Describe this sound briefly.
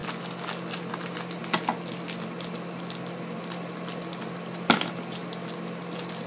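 Small plastic blind-bag wrapper crinkling in the hands and being cut open with scissors.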